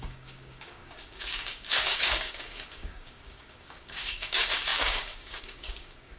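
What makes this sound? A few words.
card pack wrapper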